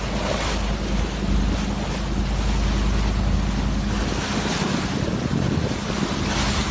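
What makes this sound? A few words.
boat at sea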